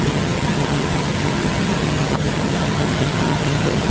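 Steady rushing of a waterfall's falling water, an even roar without a break.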